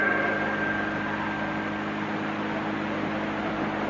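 Steady hiss and low hum of an old 1955 hall recording with no one speaking, with a faint high tone that fades away over the first two seconds.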